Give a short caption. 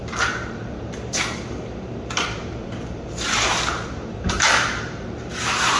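Steel trowel scraping and spreading wet cement patch compound over a concrete subfloor: about twenty short scraping strokes at an irregular pace.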